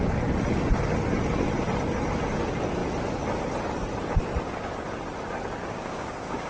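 Steady rush of wind and road noise from riding along a road at speed, with a few short thumps. The rush slowly gets quieter.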